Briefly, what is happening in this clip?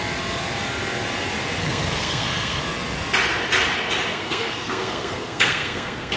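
Steady noise of workshop machinery with faint whining tones.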